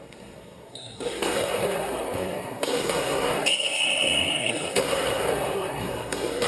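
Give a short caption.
Squash rally: the ball thuds off the court walls and is struck by rackets.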